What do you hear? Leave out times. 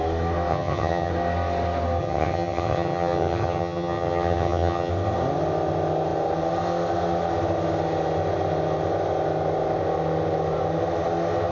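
Drag-racing sport motorcycles, their engines running steadily at the starting line.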